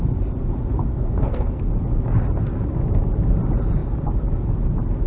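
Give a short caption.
Inside the cabin of a VW Golf Mk4 with a 1.9 TDI four-cylinder turbodiesel: a steady low rumble of the engine and the car moving over a rough dirt track.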